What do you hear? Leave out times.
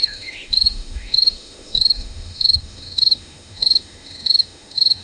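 Cricket chirping.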